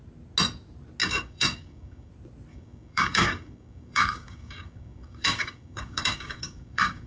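Metal spoon and fork clinking and scraping against a plate while eating: a dozen or so sharp clinks at irregular intervals, starting under half a second in.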